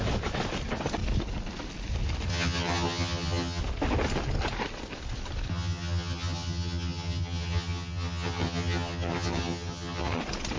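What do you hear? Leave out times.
Mountain bike descending a rough forest trail: heavy wind rumble on the camera microphone, with frequent sharp knocks and rattles as the bike hits roots and rocks.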